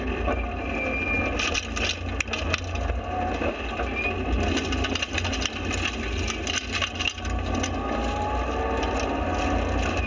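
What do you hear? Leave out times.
Mitsubishi Lancer Evolution rally car's turbocharged four-cylinder engine heard from inside the cabin, running hard and climbing in pitch again and again as it pulls through the gears, dropping at each shift.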